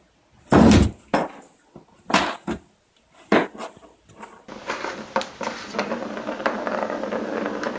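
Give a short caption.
Cats playing with toys.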